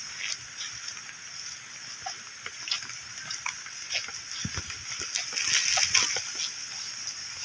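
Footsteps swishing and squelching through wet grass, over a steady high-pitched drone of insects that swells a little about five and a half seconds in.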